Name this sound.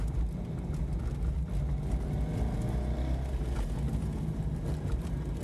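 car engine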